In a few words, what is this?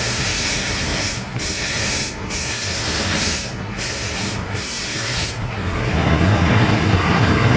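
spray gun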